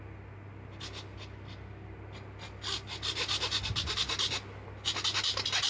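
Hand-held saw blade cutting through the plastic of an airsoft BB magazine: quick back-and-forth scraping strokes that start about three seconds in, pause briefly, and come back louder near the end.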